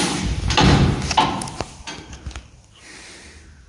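Manually opened landing door of an old ZREMB Osiedlowy elevator: a sudden clunk as it is pulled, a louder knock about a second in, then a sharp click and a few lighter clicks, dying away after about two and a half seconds.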